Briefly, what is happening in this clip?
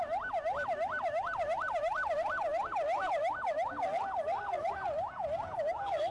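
Police vehicle siren in a fast yelp.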